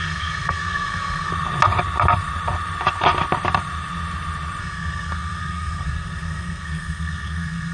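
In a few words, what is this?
motor scooter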